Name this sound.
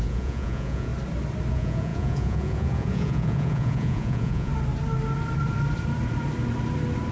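rumble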